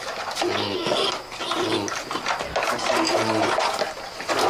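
Piglets tied in net sacks grunting in short, low bursts, mixed with irregular clicks and rattles from a rubber strap being handled on a motorbike's cargo rack.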